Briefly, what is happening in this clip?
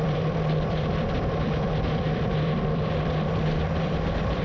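Archive AM60 125cc single-cylinder motorcycle engine running under way, heard from on the bike.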